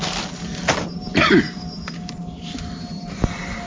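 Plastic bread-roll bag rustling and crinkling as it is handled, with a few sharp clicks and a short vocal sound about one and a half seconds in.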